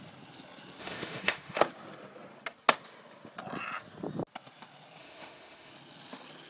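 Skateboard wheels rolling over concrete, with two loud sharp clacks of the board striking the ground about two and three seconds in.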